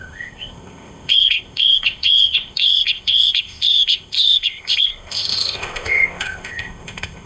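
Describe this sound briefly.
White-rumped shama (murai batu) singing: loud, varied whistled phrases that swoop up and down.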